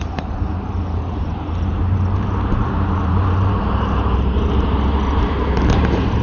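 A motor vehicle's engine and road noise: a low, steady rumble that grows louder about two seconds in and eases off near the end. A single sharp click comes shortly before the end.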